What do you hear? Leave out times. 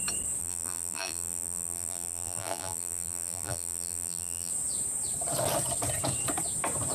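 Steady high-pitched drone of insects.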